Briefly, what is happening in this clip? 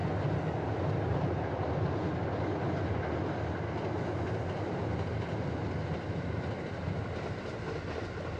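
Kintetsu Series 21000 Urban Liner electric express train crossing a steel truss railway bridge: a loud rumble with dense clatter of wheels on the rails.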